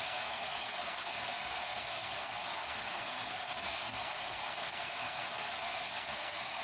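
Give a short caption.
Pork tenderloin searing in a hot frying pan, sizzling steadily.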